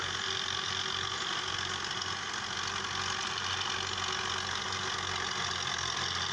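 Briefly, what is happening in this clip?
Fiat 640 tractor's diesel engine running under load as it pulls a cultivator through the field, growing steadily louder as it approaches.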